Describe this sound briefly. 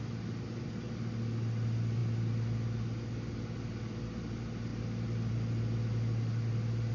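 Steady drone of the Cessna 402C's twin piston engines and propellers heard inside the cabin.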